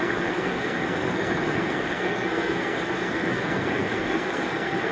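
Steady sizzling of sliced beans and potato frying in spiced oil in a pan, at the stage where they have nearly turned into a dry fry (bhaji).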